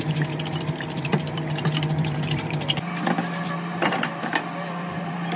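Raw eggs being beaten by hand in a glazed clay bowl, the utensil clicking quickly and evenly against the clay. About three seconds in this gives way to a spatula stirring dried shredded meat in a frying pan, with a few scrapes and knocks against the pan.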